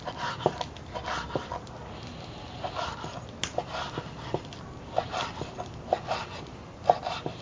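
Kitchen knife slicing roasted poblano chiles into strips on a wooden cutting board: faint, irregular taps of the blade against the board.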